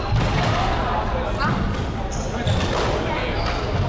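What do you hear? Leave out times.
Squash rally on a wooden-floored court: the ball is struck by rackets and hits the walls in sharp, irregular cracks.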